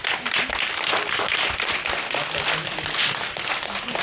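A group of young children and adults clapping their hands: a dense, uneven patter of many claps, fairly faint.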